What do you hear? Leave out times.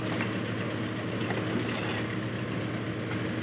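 A motor engine running steadily at an even speed throughout. Over it come occasional short scrapes and knocks as wet concrete is worked out of a steel wheelbarrow.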